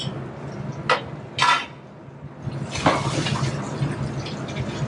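Two sharp metal clanks of a steel tray and tongs on the steel range, about a second apart, then a burst of sizzling from hot butter in the frying pans that slowly dies down, over a steady low hum.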